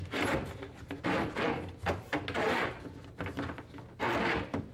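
Corrugated plastic dishwasher drain hose being pulled through a hole in a wooden cabinet wall, its ribs rubbing and rasping against the edge of the hole in several short pulls.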